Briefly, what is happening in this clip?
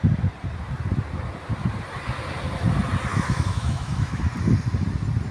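Outdoor traffic ambience.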